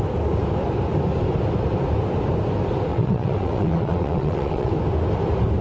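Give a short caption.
Osaka Municipal Subway Midosuji Line 21 series train running at speed, heard from inside the car: a steady loud rumble of wheels on rail and running gear.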